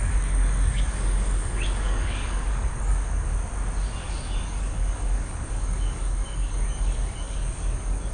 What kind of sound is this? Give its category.
Soundscapes > Urban